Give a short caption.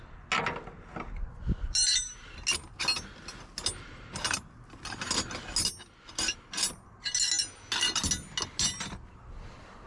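A steel wrench and metal parts clinking and tapping irregularly, many sharp metallic clicks.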